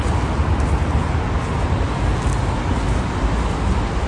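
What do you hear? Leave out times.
Steady street noise outdoors in a city, mostly a low rumble of traffic with no clear single event.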